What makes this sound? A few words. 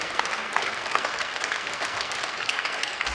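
applause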